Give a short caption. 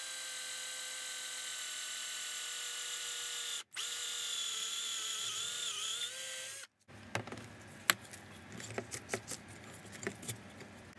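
Handheld electric drill running with a steady motor whine as a twist bit bores holes through a metal bar: two short trigger pulls.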